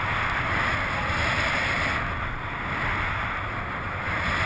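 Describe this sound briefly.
Skis running through deep fresh powder snow with a steady rushing hiss.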